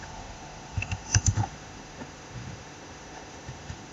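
A few faint computer keyboard keystrokes, clustered about a second in, with single fainter clicks later, over a faint steady hum.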